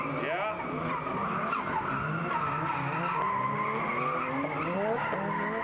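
Two drift cars, a Nissan S13 and a BMW E30, sliding sideways in tandem: engines held at high revs, rising and falling with the throttle, over steady tyre squeal and skidding.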